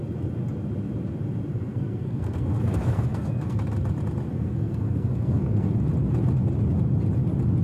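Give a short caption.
Jet airliner landing, heard from inside the cabin.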